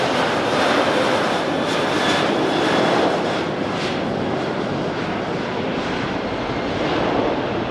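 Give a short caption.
Boeing 737-800's CFM56 turbofan engines running at high power for takeoff on a rain-soaked runway.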